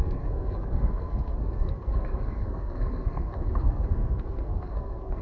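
Wind buffeting the microphone over the low rumble of bicycle tyres rolling along a rough dirt path, with faint small ticks and crunches from the surface.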